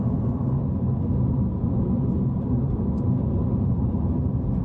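Steady low rumble of road and engine noise inside a car's cabin while driving at speed.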